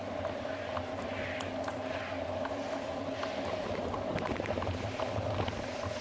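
Bicycle riding along a paved path: a steady rolling noise from the tyres and moving bike, with irregular light clicks and rattles.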